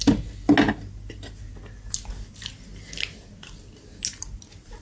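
Close-up chewing of crunchy food, with short crisp crunches about a second apart, after a couple of louder bumps in the first second.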